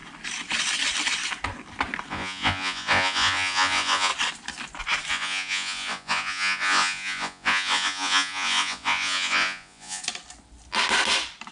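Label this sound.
scraping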